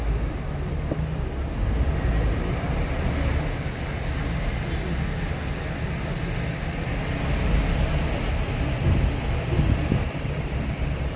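A car being driven: steady engine and tyre rumble, with brief louder swells about three and a half and four and a half seconds in.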